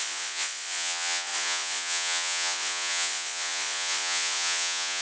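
Thin plastic bag crinkling and rustling without a break as it is dragged up and off a speaker cabinet, a dense rush of small crackles.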